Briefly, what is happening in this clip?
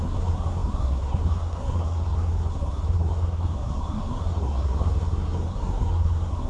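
Engines of a 2000 Sea Ray 34-foot cruiser running at steady cruising speed: a constant low drone under the helm enclosure, with a steady hiss over it.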